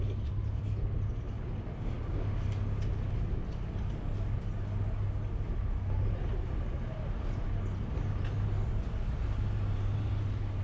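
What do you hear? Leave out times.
Steady low rumble of a bike ride recorded on a bike-mounted action camera, with wind on the microphone, climbing a winding paved road.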